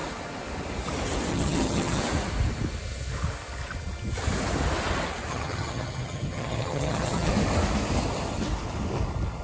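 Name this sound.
ocean waves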